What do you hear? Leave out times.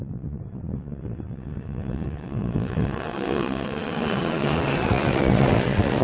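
Twin turbofans of an Irkut MC-21-300 airliner (Pratt & Whitney PW1400G) in flight. A low rumble of the jet climbing away.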